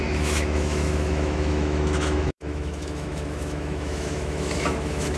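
Steady low machine hum, with a few faint scrapes and taps of hand tools working on metal. The sound cuts out completely for an instant about two seconds in.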